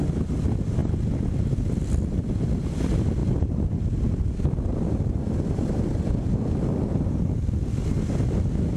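Steady, loud wind rushing over the microphone of a motorcycle-mounted camera riding at about 70 km/h.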